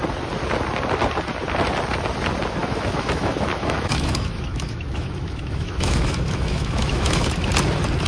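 Moving minibus: a steady road and engine rumble with heavy wind buffeting the microphone, growing louder about five and a half seconds in.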